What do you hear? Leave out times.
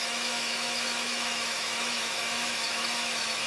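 Small electric countertop posho mill running at high speed, grinding grain into flour with a loud, steady motor whine and grinding noise.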